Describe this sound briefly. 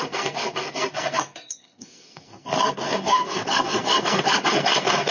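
Hacksaw with a fine 24-teeth-per-inch blade sawing through thin-walled copper pipe in quick back-and-forth strokes. The blade cuts smoothly without snagging.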